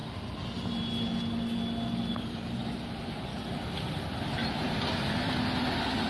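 Road traffic: car engines running, with one car pulling away across the railroad tracks near the end, where the sound grows louder.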